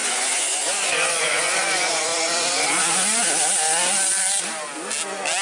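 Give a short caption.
Several 65cc two-stroke motocross bikes racing, their engines revving up and down over and over as the riders jump and corner, with a high buzzing note.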